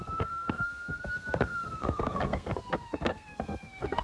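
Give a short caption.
Strong blizzard wind buffeting the microphone in heavy gusts.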